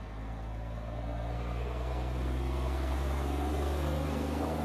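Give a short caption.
Diesel semi-trailer truck hauling a refrigerated trailer, pulling away and driving past.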